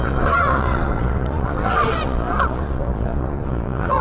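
Geese honking: a few separate calls, the loudest about half a second in and again about two seconds in, over a steady low rumble.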